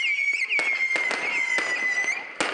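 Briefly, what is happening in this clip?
Fireworks display.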